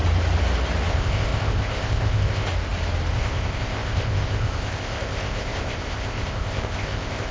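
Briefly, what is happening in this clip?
Steady low hum under an even hiss of outdoor background noise, with no distinct events.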